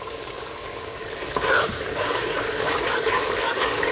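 Thick chickpea curry sizzling and bubbling in a pressure cooker pot as it is fried down, then from about a second and a half in a spoon stirring and scraping through the gravy against the pot.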